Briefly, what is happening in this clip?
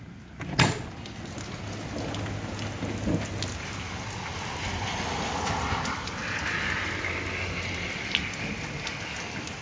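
Steady rain falling.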